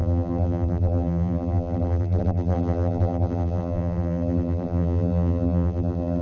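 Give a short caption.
Motorcycle engine running steadily at road speed, heard close from a camera mounted on the bike.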